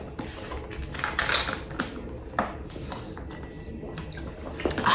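Plastic PET drink bottles being handled: scattered light clicks and crinkles as a screw cap is twisted off and the bottles are lifted to drink, with a louder short rustle near the end.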